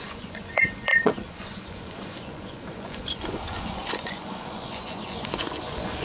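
Glass jars clinking: three sharp clinks with a short ring in quick succession about half a second in, then only faint light clatter.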